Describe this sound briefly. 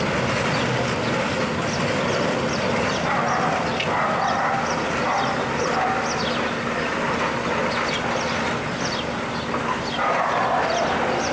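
Brill electric interurban car rolling along street track and pulling away, its running noise steady with scattered clicks from the wheels and track. Voices of passengers and onlookers come through at times.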